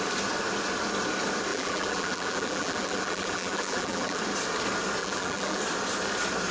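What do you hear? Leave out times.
A few sharp knocks.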